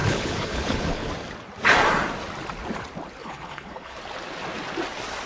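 Bottlenose dolphin splashing back into the water after a leap, the splash dying away. A second, sharper splash comes about one and a half seconds in, then quieter water sloshing.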